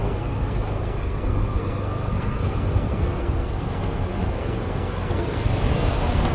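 Steady low rumble of a car driving slowly along a paving-stone street, its engine and tyres running at an even pace.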